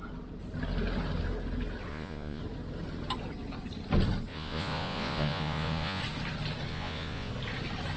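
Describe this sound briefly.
Four-stroke outboard motor running steadily at low speed as a small skiff pulls away, with a few sharp knocks on the boat along the way.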